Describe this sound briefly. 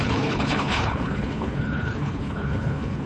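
Diesel engines of demolition excavators running steadily.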